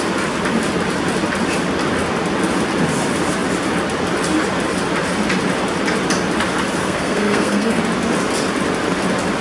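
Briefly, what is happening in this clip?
Steady background noise of the room, with a few faint taps and scrapes of chalk and a board duster on a blackboard.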